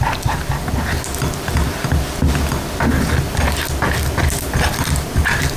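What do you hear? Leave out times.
Silicone spatula pressing and scraping thick lemon curd through a fine-mesh metal sieve, wet squishing strokes in a soft rhythm.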